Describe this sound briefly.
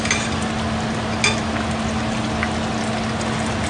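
A pot of food simmering on the stove, a steady bubbling hiss over a constant low hum.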